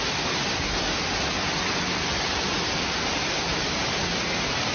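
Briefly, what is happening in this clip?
Kozjak waterfall pouring into its plunge pool: a steady rush of falling water.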